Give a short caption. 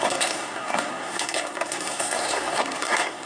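Cardboard and plastic toy packaging being handled and pulled at to free the figure inside: irregular clicks, taps and crinkles.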